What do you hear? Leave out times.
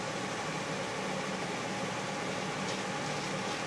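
Steady hum of an air conditioner running.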